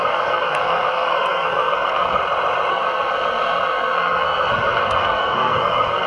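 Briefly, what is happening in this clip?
Radio-controlled model construction machines running, a model Liebherr 970 tracked excavator among them.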